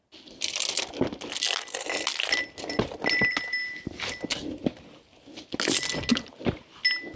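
Hiking footsteps knocking and scuffing on rough serpentinite rock during a steep climb, starting about half a second in, with intermittent metallic jingling.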